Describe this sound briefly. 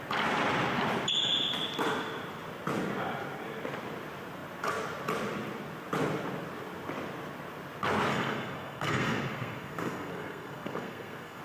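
Basketball bouncing and thudding on a hardwood gym floor at irregular intervals, each impact ringing on in the hall's echo. Short high sneaker squeaks come in now and then.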